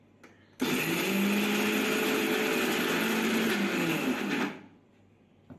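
Electric mixer grinder switched on with a click and running steadily for about four seconds, grinding soaked chana dal in its small steel jar, then winding down after it is switched off.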